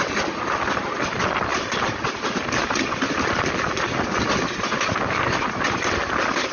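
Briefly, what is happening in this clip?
Intercity passenger train coach running along the line: a steady rushing noise with a fast, continuous clatter of wheels over the rails, heard from just outside the coach window.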